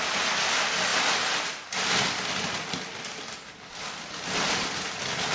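Large black plastic garbage bag crinkling and rustling as it is squeezed to push its air into an air mattress. The crinkling breaks off for a moment about two seconds in and is quieter in the middle before picking up again.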